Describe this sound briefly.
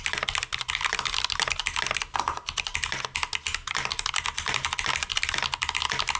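Steady, continuous typing on a Freebird60 mechanical keyboard with stock Cherry MX Black Hyperglide linear switches in a brass plate with no plate foam, under mStone Cherry-profile keycaps: a dense stream of keystroke clacks.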